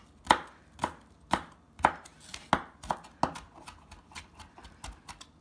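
Kitchen knife chopping celery leaves on a flexible cutting mat, a sharp knock from each stroke about twice a second, then lighter and quicker strokes in the last two seconds.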